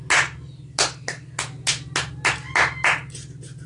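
Bare hands clapping, about nine claps at an uneven pace, the first and the two near the end loudest.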